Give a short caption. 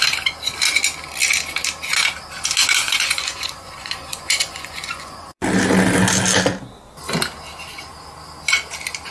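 Scattered light clicks and metallic clinks from small toy trucks being handled, including the hinged rear door of a tin box truck being opened and shut.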